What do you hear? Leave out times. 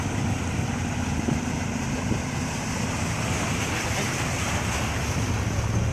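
Steady rush of rain and water on a flooded street, with the low hum of vehicles driving slowly through the standing water.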